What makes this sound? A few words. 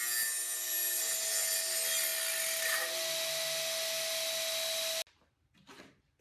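power saw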